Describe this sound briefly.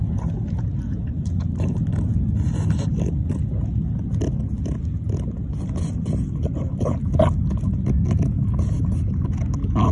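French bulldog biting and chewing a hard iced dog cookie, in slowed-down slow-motion audio: scattered crunches and clicks over a steady low rumble.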